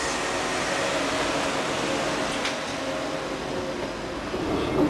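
Inside a moving tram: steady running and rolling noise with a faint steady hum, and one sharp click about two and a half seconds in.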